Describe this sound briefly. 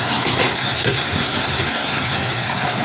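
Shrimp cooking in a rice cooker's inner pot, sizzling steadily.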